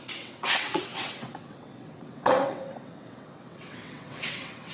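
Kitchen handling sounds: two sharp knocks, about a second in and about halfway through, then a softer rustle near the end.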